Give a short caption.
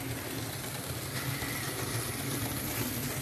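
Märklin H0 model V 200 diesel locomotive and its passenger coaches running on the layout's track: a steady whirring and rumbling of the electric motor and wheels on rail, with a faint motor hum that comes and goes.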